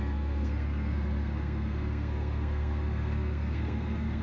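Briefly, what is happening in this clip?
A Scania N113 bus's 11-litre six-cylinder diesel engine, heard from inside the bus, running under load as it picks up speed.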